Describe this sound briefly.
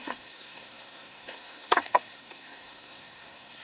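Honeybees humming steadily around an open Langstroth hive, with a few light knocks of wooden hive parts being handled.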